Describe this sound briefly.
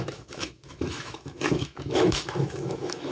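Hands tearing open a taped cardboard toy box: irregular ripping, crinkling and crackling of the card and paper, with sharp little snaps as it gives.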